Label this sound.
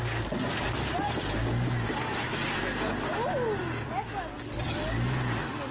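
jeep engine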